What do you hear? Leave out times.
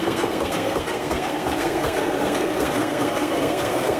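Lanz Bulldog single-cylinder two-stroke hot-bulb engine running at idle with a rapid, even pulsing beat.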